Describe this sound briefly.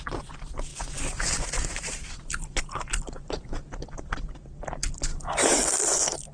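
A person biting and chewing braised pork belly, with many small mouth clicks throughout.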